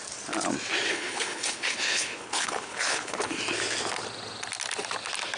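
Rustling and irregular clicking from a hand-held camera being handled and turned around, with a quick run of clicks near the end.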